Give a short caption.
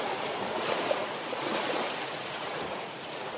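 Sea waves washing, with wind.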